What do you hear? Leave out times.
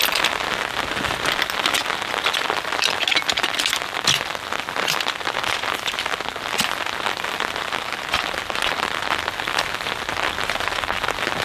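Rain falling on a tarp: a steady hiss with many sharp taps of drops.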